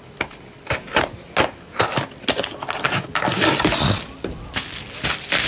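A cardboard product box being cut open with scissors and pulled apart: a run of sharp clicks and snips, with a longer crackling, tearing rustle of packaging in the middle and again near the end.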